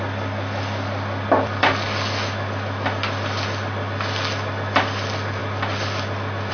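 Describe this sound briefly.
Silicone spatula scraping and knocking against a plastic mixing bowl while folding meringue into an almond-flour dacquoise batter.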